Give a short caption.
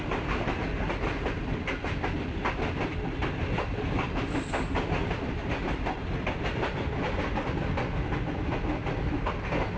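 Wheels of a moving CRRC Tangshan passenger coach running on the rails: a steady rumble with rapid clickety-clack of wheels over the track.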